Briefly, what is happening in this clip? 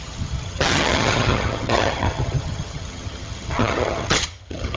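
Shotgun shots at a clay range.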